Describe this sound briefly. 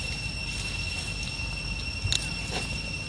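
A steady, unbroken high-pitched insect drone.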